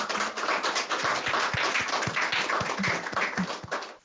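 Audience applauding: many hands clapping densely, dying away near the end.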